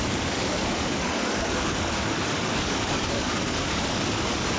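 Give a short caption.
Tall waterfall plunging into a pool: a steady, even rush of falling water.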